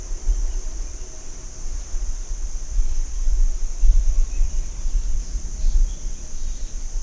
Soundscapes > Nature
Forest Ambience, Monk’s Trail, Chiang Mai, Thailand (March 7, 2019)
This is a field recording captured along the Monk’s Trail in Chiang Mai, Thailand, on March 7, 2019. The soundscape includes natural forest ambience with birdsong, insects and rustling leaves.
ambience, birds, Chiang, field, insects, jungle, Mai, monk, nature, recording, Thailand, tropical